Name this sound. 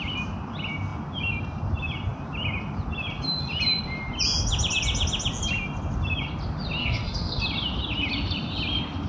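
bird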